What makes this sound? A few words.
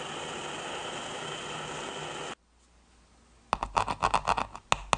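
kitchen torch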